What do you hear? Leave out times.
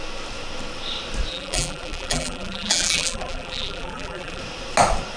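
Metal spoon stirring cooked rice in a stainless steel pot, scraping and knocking against the pot with irregular sharp clinks.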